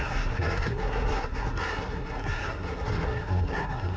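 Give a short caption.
Motorcycle engine running at a steady cruise on the open road, with wind rush on the microphone and tyre noise.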